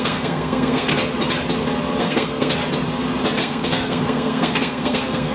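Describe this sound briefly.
Multi-lane vertical stick-bag filling and sealing machine running: rapid, repeated metallic clacking from the sealing and cutting mechanism over a steady motor hum.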